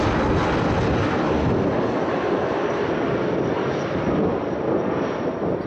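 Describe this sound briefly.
Airbus A300-600 twin-engine jet freighter passing.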